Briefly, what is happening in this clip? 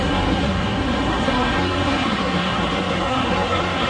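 LORAM rail grinder train passing, the diesel engines of its trailing power cars running in a steady hum of many held tones over a rushing rumble.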